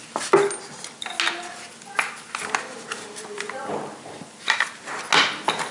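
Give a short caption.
Irregular clicks, knocks and clatter of the hard plastic-and-metal resistance unit of a Tacx Blue Matic bike trainer being handled and fitted against the trainer's metal frame.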